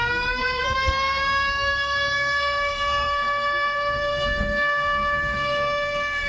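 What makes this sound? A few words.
siren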